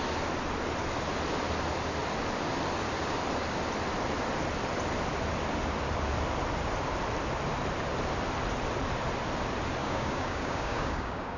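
A trout stream running high and fast with spring runoff, rushing steadily. The rushing dies away near the end.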